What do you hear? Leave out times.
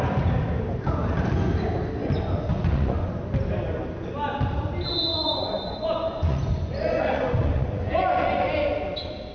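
A volleyball bouncing and being hit on a hardwood gym floor, among players' shouts and spectators' voices echoing through a large gym.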